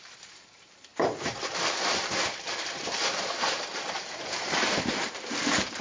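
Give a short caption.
Packaging being handled during unpacking: plastic wrap crinkling and cardboard rustling with scattered small knocks.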